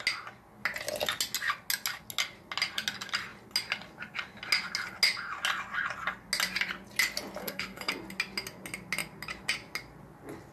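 Metal teaspoon clinking and scraping against the sides of a small ceramic ramekin while stirring instant yeast into water: rapid, irregular clicks that die away about nine and a half seconds in.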